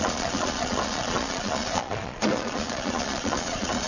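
Starter cranking the air-cooled flat-four of a 1973 VW Beetle 1303 for a compression test, with a short break about two seconds in. The cylinder under test reads zero compression, which the mechanics take as a possible burnt valve.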